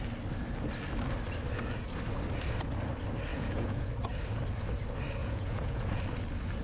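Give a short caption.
Mountain bike ridden fast over rough ground: wind rushing over the microphone, with steady tyre noise and the rapid clicking and rattling of the bike.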